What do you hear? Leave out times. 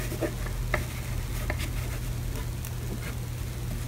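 Fabric rustling briefly as it is handled on a desk.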